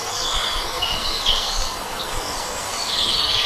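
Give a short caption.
Birdsong: small birds chirping and trilling.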